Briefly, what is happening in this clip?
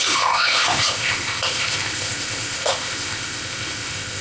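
Sliced chicken frankfurters sizzling in warm oil in a stainless steel pan, with sharp clinks and scrapes of a slotted turner against the pan as the pieces are pushed in and stirred.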